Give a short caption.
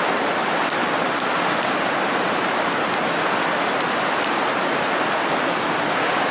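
Small campfire of split sticks crackling, with scattered sharp pops over a steady rushing hiss.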